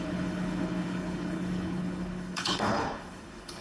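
Steady low electrical hum from equipment in a utility cupboard. It cuts off about three seconds in with a few clicks and a knock, as the cupboard door is shut.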